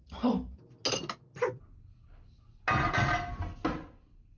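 Eating sounds with a small ceramic sauce bowl knocking and scraping against a plate: a few short clinks, then a longer, louder clatter about three seconds in.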